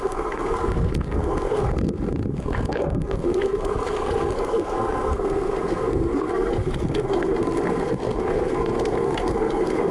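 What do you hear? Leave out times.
Underwater sound through a camera's waterproof housing: a steady, muffled, low rush of moving water as a swimmer finns along, with a few faint knocks.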